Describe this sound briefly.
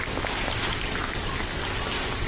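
Siberian husky puppies chewing and mouthing.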